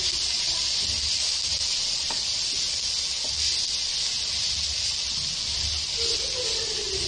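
Chicken, potato and capsicum filling sizzling in a non-stick frying pan as it is stirred and pushed around with a silicone spatula: a steady hiss with soft, repeated strokes of the spatula against the pan.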